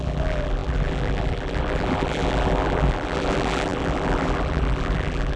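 Wind buffeting the microphone over the steady wash of waves.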